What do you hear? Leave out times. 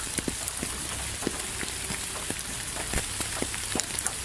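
Steady rain falling.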